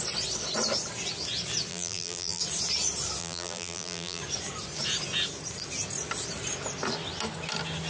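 Small birds chirping repeatedly in quick, high notes, over a steady low hum that grows louder near the end.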